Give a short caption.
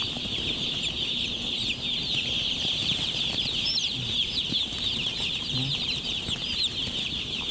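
Thousands of young chicks peeping all at once, a dense, steady chorus of short, high cheeps.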